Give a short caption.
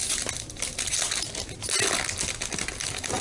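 Foil wrapper of a Topps Prime trading-card pack crinkling and tearing as it is ripped open by hand.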